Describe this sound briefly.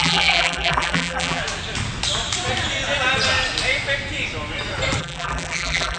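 Volleyball thumping off hands and bouncing on a hardwood gym floor, a few sharp knocks in a large hall, among players' voices.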